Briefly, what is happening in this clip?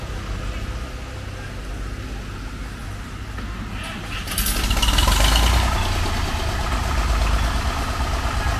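Vintage tractor engines running as the tractors drive past one after another, a steady low chug.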